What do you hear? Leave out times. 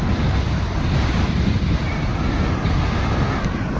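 Wind buffeting the microphone of a camera mounted outside a moving car, over a steady low rumble of tyres on the road at about 30 to 45 km/h, with a few short knocks from bumps in the surface.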